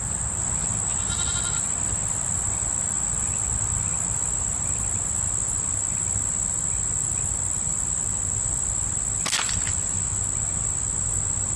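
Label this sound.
target impact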